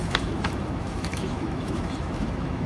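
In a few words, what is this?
jackfruit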